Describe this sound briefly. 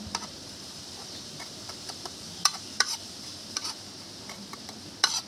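Metal spoon scraping and clinking against a ceramic plate while stirring dry chili flakes, salt and ground spice together.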